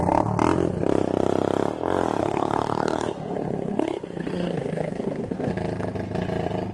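Quad ATV engine passing close by, its pitch rising and falling as the rider revs and eases off, loudest early on and fading away near the end.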